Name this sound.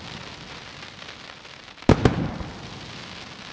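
fireworks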